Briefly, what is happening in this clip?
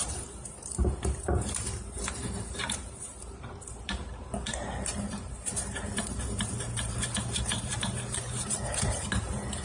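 Irregular small metallic clicks and taps as a braided toilet supply line's coupling nut is threaded onto a shut-off valve and snugged up by hand.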